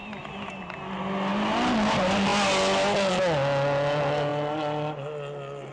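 Rally car passing at speed: the engine note builds to its loudest about two seconds in, then drops in pitch as the car goes by and fades.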